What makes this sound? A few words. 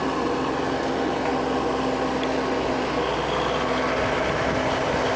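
diesel engine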